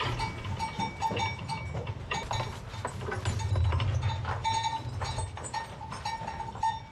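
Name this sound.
cows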